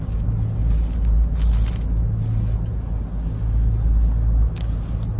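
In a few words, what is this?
cat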